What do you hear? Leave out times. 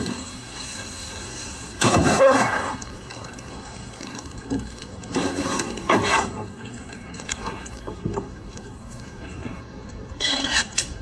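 A spatula scraping and knocking against a cast-iron skillet while tortilla chips in salsa are stirred, in several separate strokes over a steady low frying sizzle.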